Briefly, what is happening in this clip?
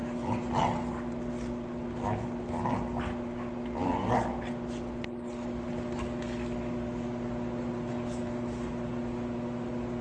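Dogs play-fighting.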